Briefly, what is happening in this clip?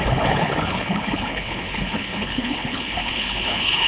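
Scuba diver's regulator breathing recorded underwater.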